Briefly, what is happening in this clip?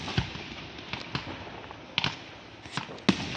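Fireworks going off.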